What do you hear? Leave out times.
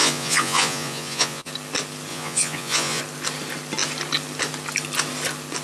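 A person chewing and biting food close to the microphone.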